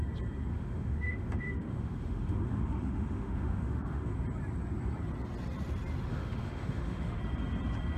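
Steady low outdoor rumble of background noise, with two short high beeps close together about a second in.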